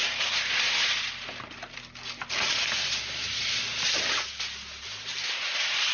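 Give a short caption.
Aluminum foil being pulled off the roll, crinkled and smoothed flat by hand: a loud crackling rustle in two long stretches.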